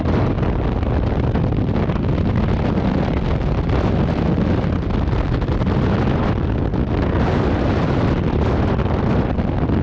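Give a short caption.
Loud, steady rush of freefall wind buffeting the camera microphone.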